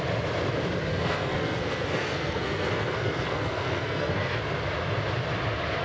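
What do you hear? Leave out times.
Boeing 737-800 jet engines whining steadily on final approach.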